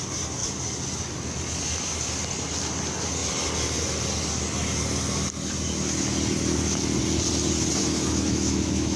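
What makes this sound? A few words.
vehicle engine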